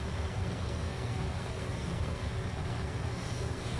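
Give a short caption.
Steady low background rumble with a hiss over it.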